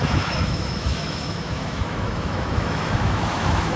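Wind buffeting the microphone in uneven low gusts, over a steady outdoor noise haze.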